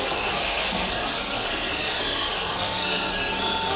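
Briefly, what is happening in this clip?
Electric hair clippers running steadily as they are worked through a person's hair.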